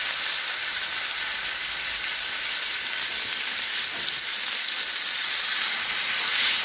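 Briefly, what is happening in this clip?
Marinated chicken breasts sizzling steadily as they fry in oil in a shallow pan on a low flame.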